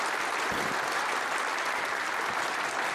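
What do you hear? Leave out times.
A crowd of guests applauding steadily, many hands clapping in a dense, even patter.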